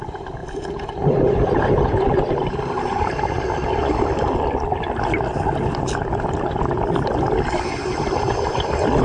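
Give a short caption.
Underwater sound of a diver's breathing: exhaled air bubbling and gurgling from the regulator in repeated swells.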